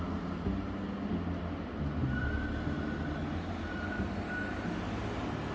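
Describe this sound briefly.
Tram running away along street tracks amid traffic.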